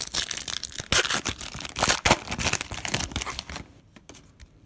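Foil wrapper of a Donruss football card pack being torn open by hand and crinkled as the stack of cards is pulled out: about four seconds of dense tearing and crackling.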